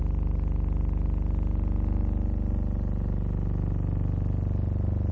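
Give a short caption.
Piston engine of a WWII German helicopter running steadily, its pitch drifting slowly up and down.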